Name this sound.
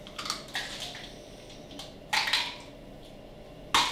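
handling noise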